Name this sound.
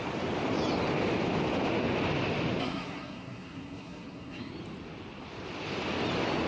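ocean waves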